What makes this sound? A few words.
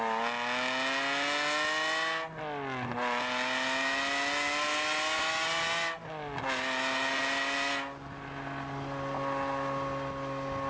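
car engine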